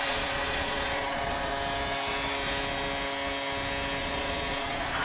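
The St. Louis Blues' arena goal horn blaring, a steady chord of several held tones. About four and a half seconds in its upper tones change and a rush of noise swells under it.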